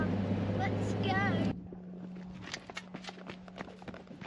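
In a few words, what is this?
ute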